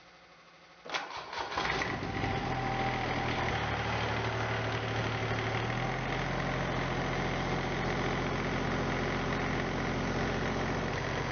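Kubota D722 three-cylinder diesel engine starting about half a second in: a brief crank, then it catches and runs steadily at idle.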